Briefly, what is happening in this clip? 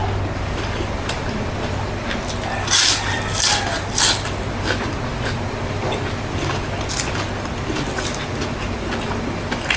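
A person biting and chewing fried lumpia shanghai spring rolls.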